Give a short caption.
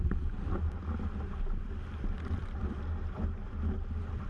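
Wind buffeting the microphone of a camera mounted on a Weta trimaran under sail, over water rushing and splashing along the hulls.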